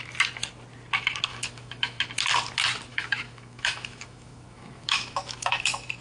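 Peak Design Travel Tripod's carbon-fibre legs being handled and their cam leg locks flipped open, an irregular run of small clicks and clacks.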